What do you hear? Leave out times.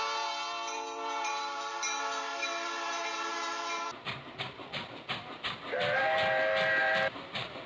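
Train horns sounding in a series of long blasts, each a held chord of several notes, spliced together from separate recordings.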